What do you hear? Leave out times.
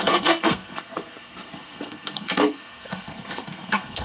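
Hands working the neck of a clear plastic bubble balloon: irregular rubbing and crinkling.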